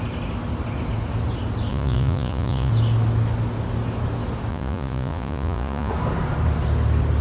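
Low rumble of passing vehicles, swelling about one and a half seconds in and again near the end, with a bird giving a quick run of about six chirps around one and a half to two and a half seconds in.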